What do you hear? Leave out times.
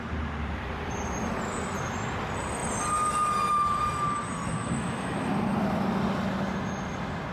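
Mack LR Heil Curotto Can garbage truck running as it creeps along the road, its engine a steady low rumble.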